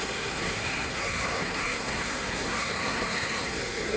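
Water gushing from three taps and splashing into a glass tank, fed by a variable-speed booster pump. Over the splashing there is a faint high whine that dips slightly near the end.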